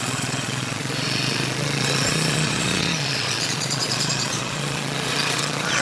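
A steady low engine-like hum with a fast even pulse, easing slightly about three seconds in, with a few faint bird chirps above it.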